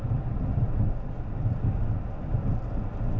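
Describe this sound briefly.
Caledonian Sleeper Mk5 coach rolling slowly, heard from inside the cabin as a steady low rumble, with a few faint clicks.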